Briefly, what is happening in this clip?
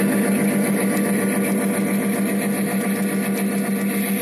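Diesel locomotive engine sound running steadily with a fast, even pulse as a model freight train passes.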